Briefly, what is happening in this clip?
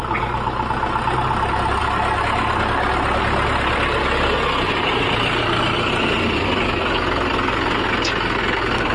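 Mahindra tractors' diesel engines running hard while two tractors pull against each other on a chain, the revs rising and falling.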